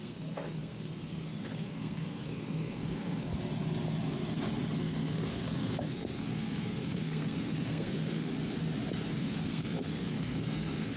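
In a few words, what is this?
frying onions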